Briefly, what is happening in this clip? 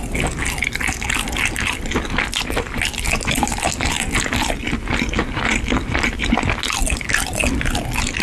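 Close-miked chewing and biting of chewy, crumb-coated Korean rice cake (tteok): a dense, steady run of small mouth clicks and snaps.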